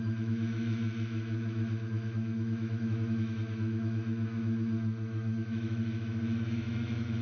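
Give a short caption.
Quadcopter's electric motors and propellers humming at a steady, even pitch while it hovers, heard from the camera carried on the drone.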